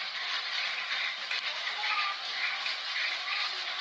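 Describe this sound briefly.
Steady rain falling, a continuous hiss with fine patter.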